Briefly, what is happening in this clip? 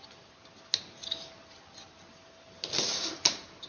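Small plastic toy figures and their accessories being handled on a tabletop: scattered light clicks and taps as pieces are fitted together and set down.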